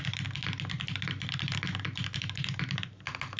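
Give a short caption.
Fast, steady typing on an Ottantaquattro top-mount mechanical keyboard: lubed Gateron Black Ink V2 linear switches in an undampened aluminium plate, under GMK keycaps, making a quick patter of keystrokes.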